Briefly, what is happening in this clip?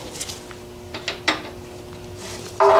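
A steel hand tool clanking against the cast-iron transmission case and shift-rail parts. There are four sharp metal clanks.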